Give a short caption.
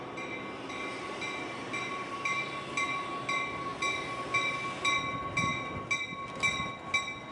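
Train on the BNSF mainline.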